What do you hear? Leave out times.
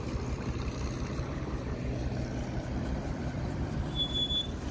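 Heavy diesel truck engine running steadily with a low drone.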